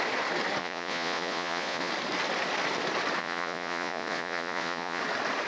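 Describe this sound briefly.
A thick jet of water gushing from an outlet pipe into a pool tank, splashing and churning the surface in a steady, unbroken noise.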